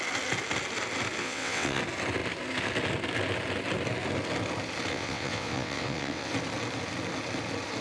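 Magic Bullet personal blender switching on and running steadily, its blades churning a thick mix of banana, dates and peanut butter in almond milk.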